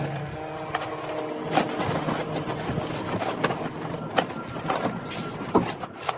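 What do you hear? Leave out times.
Handling noise of foil-wrapped ribs being lifted out of a 55-gallon drum smoker: scattered clicks, clanks and foil rustling.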